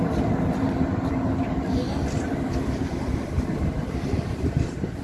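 A docked ship's machinery running: a steady low rumble with a droning hum that fades out about halfway through.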